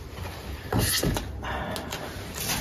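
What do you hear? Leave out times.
Handling noises from polystyrene foam blocks and a strip of Gorilla tape: a few short knocks.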